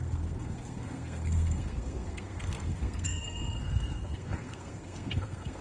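Bicycles riding along a paved towpath: a low rumble of tyres and wind with small clicks and rattles. About three seconds in, a bicycle bell is struck once and rings on for a second or so.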